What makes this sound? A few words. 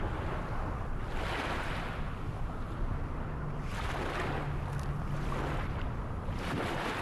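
waves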